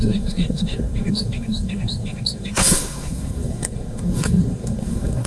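A hand-held rubber-band spear gun fires once about two and a half seconds in with a single loud snap as the spear goes into the water. Small birds chirp repeatedly before the shot, and a sharp click follows about a second and a half after it.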